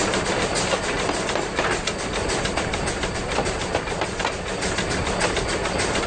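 Steam locomotive 'Spreewald' running, heard close to its driving wheels and running gear: a steady clatter with many sharp, irregular clicks and knocks.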